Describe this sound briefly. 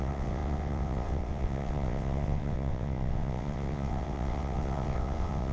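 Car engine running steadily under way, with tyre and wind noise, heard from inside the car.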